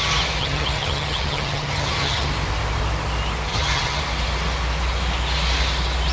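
Distant narrow-gauge steam locomotive working slowly, its soft exhaust chuffs coming about every second and a half. Birds chirp over it.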